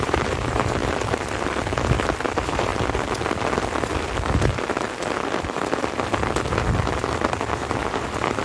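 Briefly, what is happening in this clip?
Steady light rain falling, with many close individual drops pattering throughout. A few short low thuds come now and then.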